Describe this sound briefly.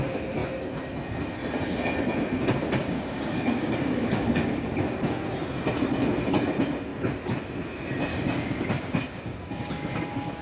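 Electric passenger trains running on the tracks: wheels clicking over rail joints over a steady rumble.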